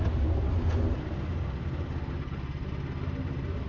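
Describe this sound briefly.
Multiquip portable cement mixer running.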